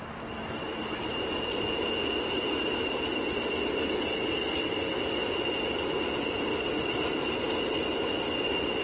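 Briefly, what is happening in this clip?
A train running.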